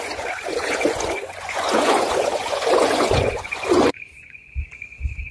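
Water splashing and running off a shot nutria's carcass as it is hauled out of the water, swelling and fading several times. It cuts off abruptly about four seconds in, leaving only a faint steady high tone.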